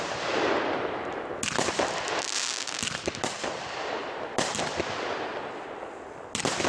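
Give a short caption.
A 79-shot fireworks battery firing shot after shot.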